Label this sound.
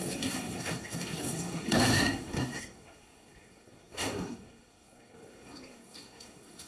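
kitchen sink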